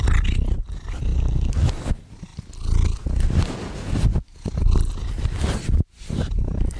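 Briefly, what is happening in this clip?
Domestic cat purring right against the microphone: a low pulsing rumble with breathy hiss and a few small wet mouth clicks.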